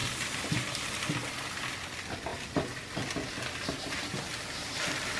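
Ingredients being stirred and mixed by hand in a pot: a steady hissing rustle with scattered soft knocks against the pot.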